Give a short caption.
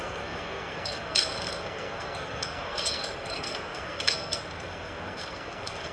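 Light metallic clinks and small knocks, scattered through, of a timing chain and cam sprocket being handled and fitted at the front of a bare 6.0 LS V8 block, over steady background hiss.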